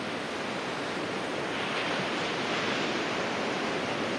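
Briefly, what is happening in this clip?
Ocean surf breaking and washing up a sandy beach.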